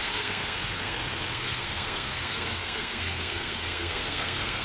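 Strips of bottle gourd peel and potato frying in oil in a non-stick kadai, giving a steady sizzling hiss.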